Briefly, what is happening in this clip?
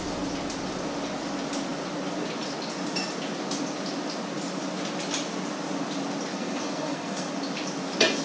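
Clinks of a metal utensil against frying pans and a ceramic plate while patties sizzle in the pans, over a steady low hum.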